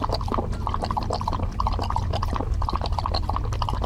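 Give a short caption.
A dog lapping water from a collapsible bowl: faint, quick wet laps in a steady rhythm over a low steady hum.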